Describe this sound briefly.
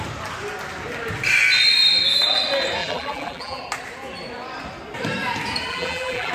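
Basketball bouncing and thudding on a hardwood gym floor during play.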